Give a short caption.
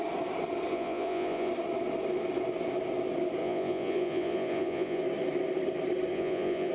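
Steady rushing roar heard onboard the GoFast amateur rocket as it climbs through the atmosphere, strongest in a low hum-like band.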